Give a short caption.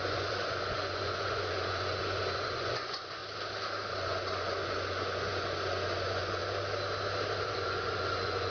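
Demolition excavator's diesel engine running with its hydraulics.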